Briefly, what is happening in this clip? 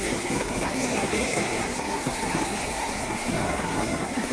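Freight train of covered silo wagons hauled by an electric locomotive passing close by: a loud, steady rumble of wheels on rail.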